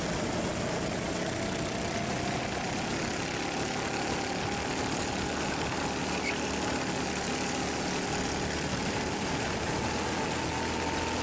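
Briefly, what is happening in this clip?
Rental go-kart engine heard from on board at full throttle, its pitch climbing slowly as the kart accelerates out of a corner and down the straight.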